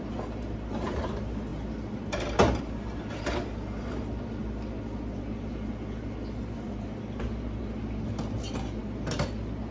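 Metal cooking utensil clinking and scraping against a frying pan as pieces of beef are stirred, a few sharp clinks with the loudest about two seconds in, over a steady low background noise.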